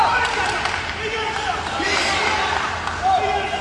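Short, high, rising-and-falling shouts in an indoor hall, repeated several times, with a few sharp thuds of strikes landing in the first second while the two fighters exchange blows.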